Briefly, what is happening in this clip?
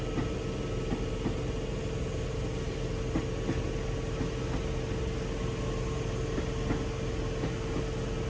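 Intercity V set double-deck electric train standing at the platform.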